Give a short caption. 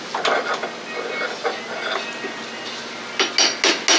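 Ball-peen hammer striking the head of a rusted, seized steel lower control arm bolt.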